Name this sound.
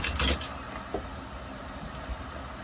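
metal parts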